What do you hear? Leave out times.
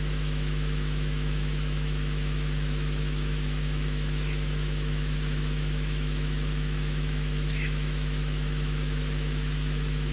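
Steady electrical mains hum with hiss, picked up by the nest-box webcam's audio, unchanging throughout.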